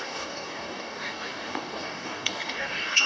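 Tennis racket striking the ball on a flat serve: a single sharp pop just before the end, preceded a little earlier by a shorter click, over faint distant voices.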